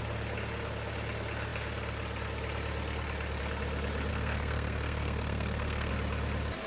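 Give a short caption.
Toyota Land Cruiser BJ40's four-cylinder diesel engine idling steadily.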